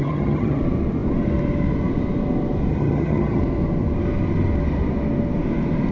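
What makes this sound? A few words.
swimming pool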